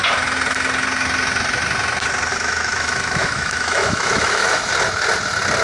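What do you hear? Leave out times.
Diesel engines of an excavator and a dump truck running as the truck tips its load.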